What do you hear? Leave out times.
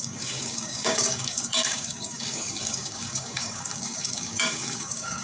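Okra and masala sizzling in oil in an aluminium pan while a metal spoon stirs them, scraping through the pan.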